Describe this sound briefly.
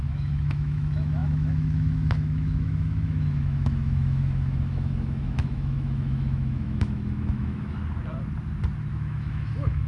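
Volleyball being struck by hands and forearms during a rally.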